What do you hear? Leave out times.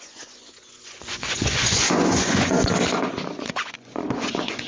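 Camera handling noise as it is set down in dry grass and fallen leaves: clicks, rustling and crunching in irregular swells.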